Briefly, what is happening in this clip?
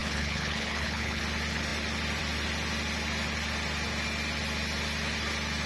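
Large Haita Iron Works vertical band sawmill running steadily, its blade sawing lengthwise through a trembesi (rain tree) log: a constant machine hum under a hiss of cutting.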